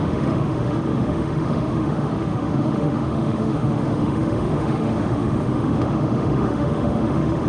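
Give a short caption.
Limited express Sonic tilting electric train running at speed, heard from inside the passenger car: a steady rumble of wheels on rail with a constant thin whine above it.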